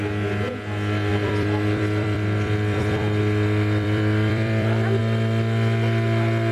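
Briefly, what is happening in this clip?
Portable fire pump's petrol engine running at high speed under load, pumping water to the hose lines.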